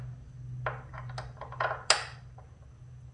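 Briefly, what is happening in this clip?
Irregular clicks and light taps of hardware being handled while a motorcycle LED driving light is fitted to its metal mounting bracket.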